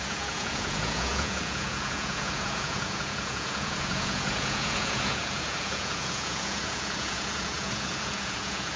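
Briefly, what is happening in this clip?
Bus and van diesel engines running, over a steady hiss of heavy rain and water.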